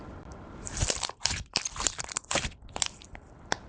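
Pink slime being squished and stretched by hand, giving a dense run of sticky crackles and pops starting about half a second in and lasting about two seconds, then a few single pops near the end.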